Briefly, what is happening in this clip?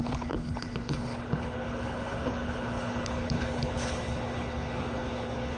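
Microwave oven: a few short keypad beeps.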